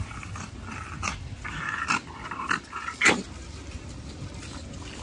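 Exotic bully dogs playing together, making short, scattered vocal noises, with two sharper, louder ones about two and three seconds in.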